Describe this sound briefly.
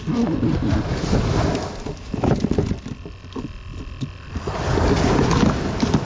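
Wind rumbling on the microphone, with clicks, knocks and rustling from a plastic cooler being handled as a fish is put in.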